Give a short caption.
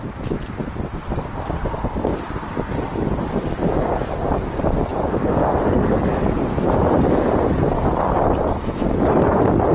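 Wind rumbling on the microphone over splashing, sloshing raceway water stirred by people wading and working dip nets.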